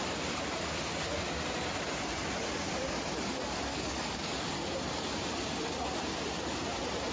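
Steady rushing of a waterfall, white water pouring and churning over rocks into a fast stream.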